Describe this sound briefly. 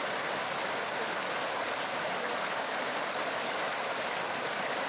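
Shallow rocky mountain stream running over boulders in small white-water cascades: a steady, even rush of water, bright and hissy with little low rumble.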